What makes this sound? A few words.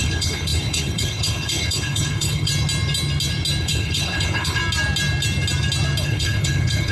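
train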